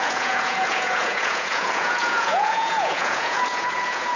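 Audience applauding steadily, with a few faint held tones over the clapping.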